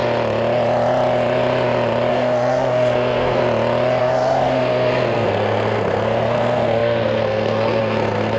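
Small petrol-engine mini tiller running hard and steady while its tines churn shallowly through mossy turf and compacted soil. The engine note dips briefly about halfway through and then recovers.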